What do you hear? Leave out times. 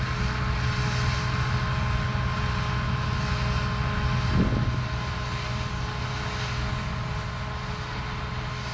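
Claas Lexion 430 combine harvester running while threshing rapeseed: a steady drone of engine and threshing machinery with several steady whining tones, growing fainter as it moves away.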